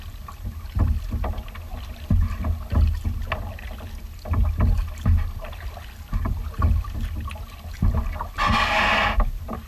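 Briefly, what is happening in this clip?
Kayak being paddled: splashes from the paddle strokes and irregular knocks against the hull.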